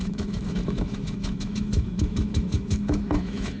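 Paper handling: a 7-inch record's lyric insert and sleeve being handled, making a run of small irregular clicks and crackles, with two sharper, louder clicks a little after three seconds in. A faint steady low hum runs underneath.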